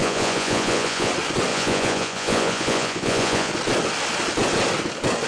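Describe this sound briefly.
Triple Force Destruction fuse-connected finale firework cakes firing.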